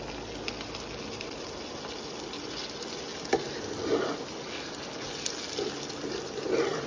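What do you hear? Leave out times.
Chopped onions, garlic and tomatoes sizzling and bubbling steadily in oil in a non-stick pan, as a wooden spoon stirs them, with a few clicks of the spoon against the pan.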